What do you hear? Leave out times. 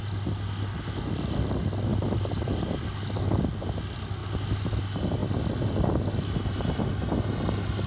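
Diesel locomotive idling in the distance with a steady low drone.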